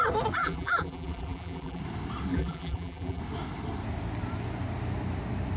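White domestic geese honking: a quick run of about five short, loud honks in the first second, then one faint honk a little past the middle.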